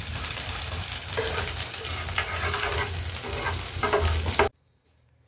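Egg-battered pollack fillets sizzling in oil on an electric griddle: a steady frying hiss dotted with small pops and crackles, which cuts off suddenly about four and a half seconds in.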